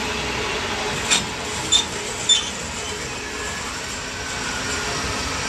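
Steady hum of a woodturning lathe's motor running, with three sharp knocks a little over a second in, each about half a second apart; the last two ring briefly, like the turned wooden leg striking the lathe's steel bed as it is set down.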